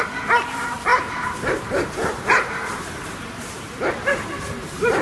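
A dog barking: short single barks at irregular gaps, with a quicker run of them near the end.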